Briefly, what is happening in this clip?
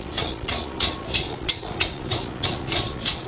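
Metal ladle scraping and clanking against an iron wok as fried rice is stir-fried over a gas burner.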